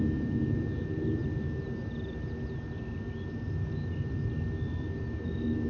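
Class 08 diesel shunter's English Electric six-cylinder engine, a steady low drone as it approaches slowly, hauling a train.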